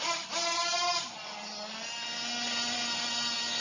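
3.5 cc two-stroke nitro-methanol engine of a Caster Racing ZX2.0 RC buggy being driven at high revs: two sharp throttle surges in the first second, then a steady high-pitched drone. The engine is freshly broken in and tuned.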